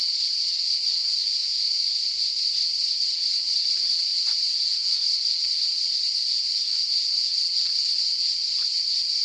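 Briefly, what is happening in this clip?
Cicadas singing in a continuous high-pitched buzzing chorus that holds steady throughout.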